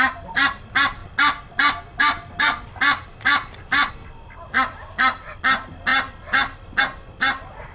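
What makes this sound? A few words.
duck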